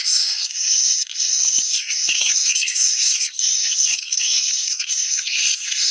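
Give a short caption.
Recorded swiftlet calls: dense, unbroken high-pitched twittering and chirping from many birds. This is a swiftlet-farming lure track of call sounds (panggil) and roosting sounds (inap), played to draw swiftlets into a nest house.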